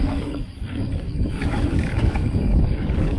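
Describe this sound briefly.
Nukeproof Giga mountain bike rolling fast down a packed-dirt trail: tyre noise and the bike rattling with short clicks and knocks over bumps, under a steady low rumble of wind on the handlebar-mounted microphone.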